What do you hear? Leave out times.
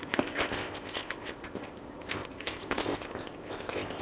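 Close-miked chewing of a fresh rice-paper spring roll.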